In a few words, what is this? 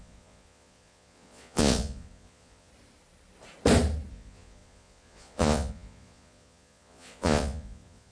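kick pad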